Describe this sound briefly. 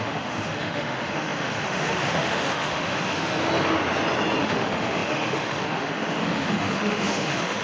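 Double-stack container well cars of a freight train rolling past: a steady rush and rumble of steel wheels on rail.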